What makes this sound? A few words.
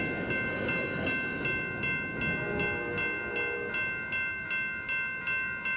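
crossing bell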